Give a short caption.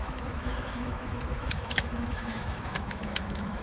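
Carrera Kraken mountain bike being ridden over a paved footpath: a steady low rumble of tyres and wind, with frequent sharp rattles and clicks from the bike as it goes over bumps, and a few brief louder swells of noise.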